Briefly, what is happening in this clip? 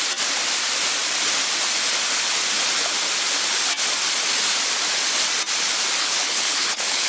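Small rock waterfall's water pouring down in a steady, even rush.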